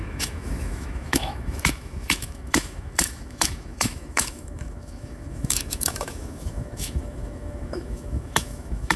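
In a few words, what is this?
knife chopping wood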